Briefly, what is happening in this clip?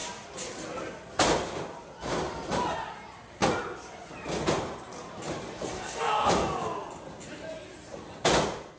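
Wrestling ring action.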